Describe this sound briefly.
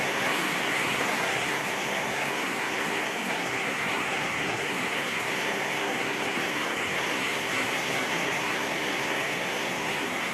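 Heavy rain falling steadily, an even unbroken wash of noise.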